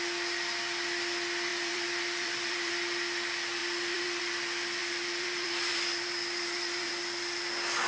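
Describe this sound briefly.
Capspray HVLP turbine sprayer running with a steady high whine and a loud rush of air.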